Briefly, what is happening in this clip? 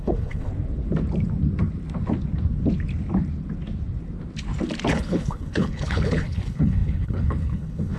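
Small waves lapping and slapping irregularly against a plastic kayak hull, over a low rumble of wind on the microphone.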